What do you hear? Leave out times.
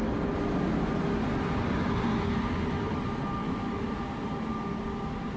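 An electric locomotive and its express coaches passing close on the adjacent track: a steady rumble of wheels on rail with a held motor hum.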